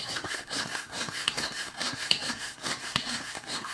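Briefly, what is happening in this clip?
Manual plastic hand air pump worked in a long run of quick, even strokes on a vacuum storage bag's one-way valve, drawing the air out of the bag as it compresses the clothes inside.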